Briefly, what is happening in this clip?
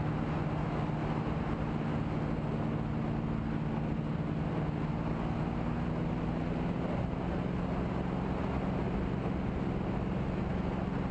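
Rotax 582 two-stroke twin engine of a weight-shift microlight trike running steadily in flight, with wind noise on the microphone.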